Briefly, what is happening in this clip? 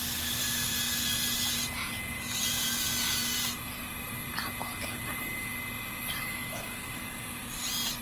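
1/14-scale RC hydraulic excavator's pump running with a steady whine. It is overlaid by bursts of higher hissing whine as the hydraulics drive the boom and arm.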